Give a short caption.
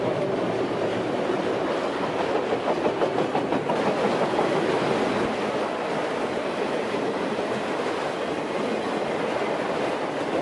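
Freight train of autorack cars rolling past, a steady wheel-on-rail noise with a rhythmic beat in places.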